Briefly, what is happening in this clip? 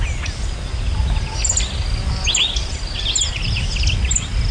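Several small birds calling at a waterhole.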